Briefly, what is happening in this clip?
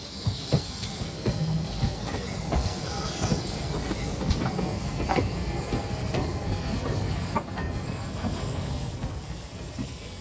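Stanier Mogul steam locomotive 13268 hissing steam.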